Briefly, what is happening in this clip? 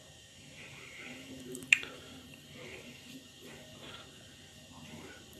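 Thin pancake batter sizzling faintly in a frying pan, with a few sharp clicks.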